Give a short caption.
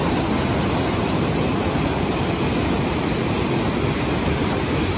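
Waterfall pouring over rocks: a loud, steady rush of white water.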